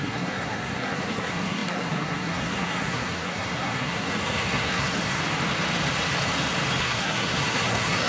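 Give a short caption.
Kubota combine harvester running while it cuts standing rice: a steady engine drone with a thin high whine above it, growing steadily louder as the machine comes closer.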